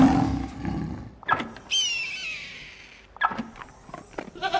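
A run of different animal calls, broken by sharp knocks: a loud, low, rough call at the start, a high call falling in pitch about two seconds in, and a goat bleating, falling in pitch, near the end.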